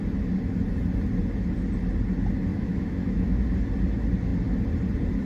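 Steady low rumble of road and engine noise inside a car in traffic, as picked up by a dashcam.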